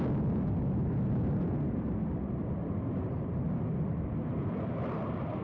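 F-15E Strike Eagle's twin turbofan engines at full power on its takeoff run and lift-off: a loud, steady jet roar, heavy in the low end, turning brighter and hissier about four and a half seconds in.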